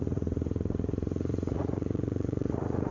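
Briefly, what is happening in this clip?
Motorcycle engine close to the microphone, first with a fast, even pulsing.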